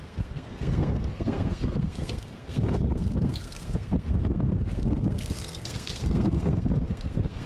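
Wind buffeting the microphone in loud, uneven gusts, with water splashing and dripping as a soaked towel is wrung out over a hot tub.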